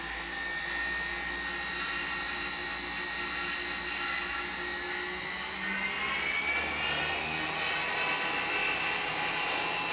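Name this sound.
treadmill motor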